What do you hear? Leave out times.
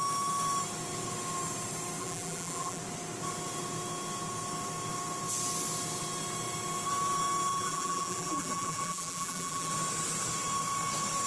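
Automatic car wash machinery running: a steady motor and pump hum with a few held tones, under the hiss of water spraying and brushes and cloth curtains working over a car.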